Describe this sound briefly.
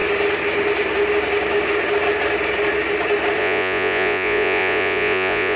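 Steady whirring kitchen hum, one constant tone over an even hiss, beside a pot of pork sinigang at a rolling boil on the stove.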